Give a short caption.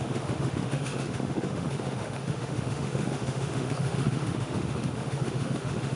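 Diesel locomotive engine running, with a steady low hum and a thin high whistle.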